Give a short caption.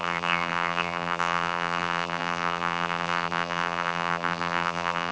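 A steady hiss.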